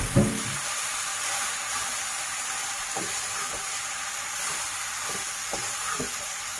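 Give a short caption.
Boiled penne sizzling in hot oil in a karahi while being stirred and tossed with a wooden spatula.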